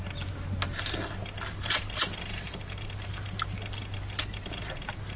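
Cooked crab shells cracking and snapping as they are pulled apart by hand and bitten: a run of short sharp clicks, with two loud cracks close together about two seconds in and more near the end.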